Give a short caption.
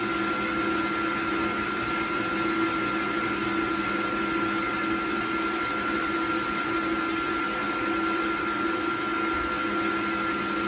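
Milling machine running with a steady motor whine while an end mill is fed slowly into a wheel's lug hole, cutting a flat spot face.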